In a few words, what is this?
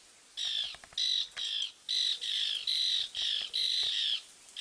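bird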